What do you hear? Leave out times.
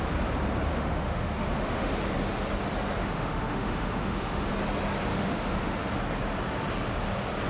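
Steady wash of sea waves and wind.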